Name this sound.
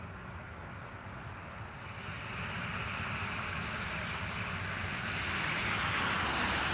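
jet engine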